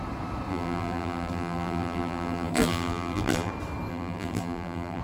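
A cricket ball edged off the bat: a sharp knock a little after two seconds in, then the louder crack of ball on bat under a second later, and a faint knock about a second after that.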